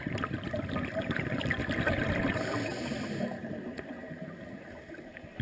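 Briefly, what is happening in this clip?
Scuba regulator breathing heard underwater through a camera housing.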